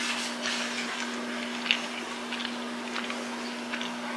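A person chewing food with the mouth closed: soft, scattered chewing sounds with a small click about two seconds in, over a steady low hum.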